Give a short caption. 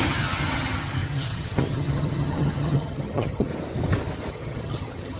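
Steady low drone of a heavy construction-machinery engine running, with scattered sharp knocks and clanks.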